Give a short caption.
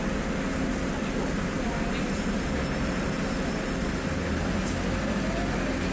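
Cabin noise of a LiAZ 5292.21 low-floor city bus driving at speed: steady engine and road noise.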